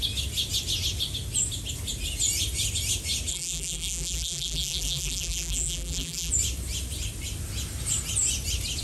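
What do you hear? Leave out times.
Small songbirds chirping.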